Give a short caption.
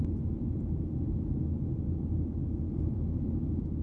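Steady low rumble of a Boeing 737-800 in flight, its CFM56-7B engines and the rushing air heard from inside the passenger cabin.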